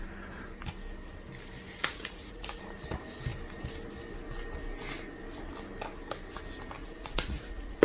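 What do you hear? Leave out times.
Baseball trading cards being handled and slid against one another in the hands, making faint rustles and soft clicks.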